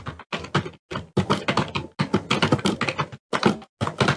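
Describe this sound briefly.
Fast touch-typing on a computer keyboard, about 65 words a minute: rapid keystroke clicks in runs broken by brief pauses.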